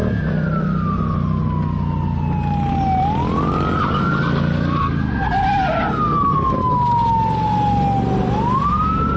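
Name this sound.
police siren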